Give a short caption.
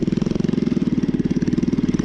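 A 212cc single-cylinder four-stroke engine driving a motorised kayak, running steadily at high throttle, with water rushing and splashing along the hull.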